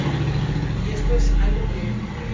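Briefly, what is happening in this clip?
A motor vehicle's engine rumbling past.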